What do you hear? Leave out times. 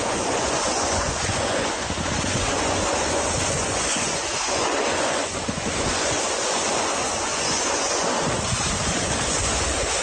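Steady scraping hiss of a snowboard sliding over packed, rutted snow on a downhill run, with wind rumbling on the microphone.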